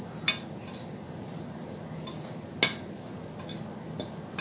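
A metal fork stirring flour and seasonings on a glass plate, giving a few scattered light clinks against the glass, the clearest near the middle.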